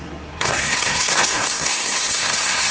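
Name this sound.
welding arc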